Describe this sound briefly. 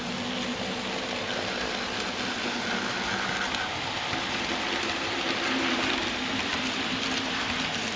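Model freight train rolling past on model track.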